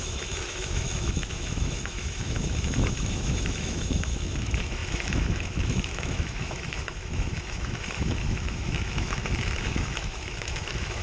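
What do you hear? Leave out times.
Bicycle tyres crunching and crackling over a loose gravel road, with wind buffeting the microphone.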